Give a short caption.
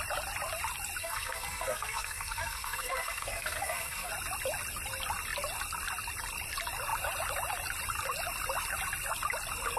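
A small stream trickling and babbling steadily.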